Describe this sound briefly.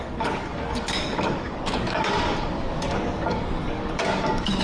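Leg extension machine in use.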